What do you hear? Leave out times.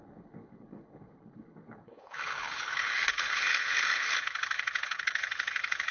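Battery-powered toy train's small motor and gears.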